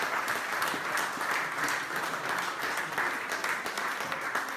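Audience applauding: many people clapping at once, loud and sustained.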